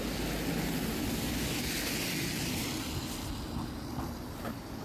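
A vehicle passing on the street, its noise swelling for about two seconds and then fading away. A few faint scrapes and knocks of a snow shovel come near the end.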